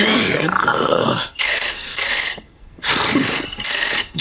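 Desk telephone bell ringing in the British double-ring pattern: two short rings, a pause, then two more. It starts about one and a half seconds in, after a brief mumbled vocal sound.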